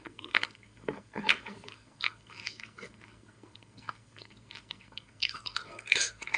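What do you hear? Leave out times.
Close-miked chewing and crunching of pani puri (golgappa), the crisp hollow puri shells cracking between the teeth in irregular bites.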